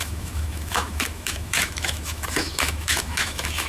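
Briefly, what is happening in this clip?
A deck of affirmation cards being shuffled by hand: irregular quick flicks and taps of the cards, with a low steady hum underneath.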